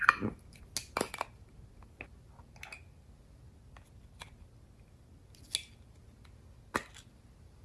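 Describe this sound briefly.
Small plastic containers handled up close, their lids twisted and pulled off.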